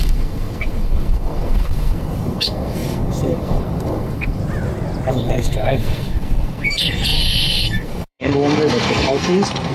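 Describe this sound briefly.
A driver striking a teed golf ball.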